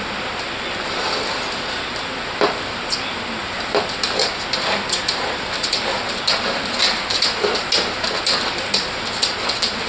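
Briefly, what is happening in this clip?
Ceramic mug clicking and knocking on a hard floor as a baby porcupine noses and paws into it after food.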